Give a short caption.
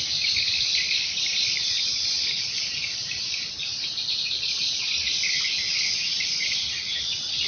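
Dense, steady chorus of insects buzzing and chirring.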